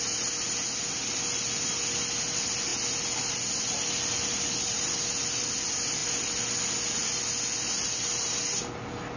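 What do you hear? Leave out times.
Compressed-air paint spray gun with a siphon cup hissing steadily as paint is sprayed onto wicker furniture.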